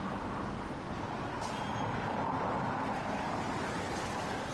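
City street traffic noise, a steady rush of passing vehicles that swells louder about one and a half to two and a half seconds in as one goes by.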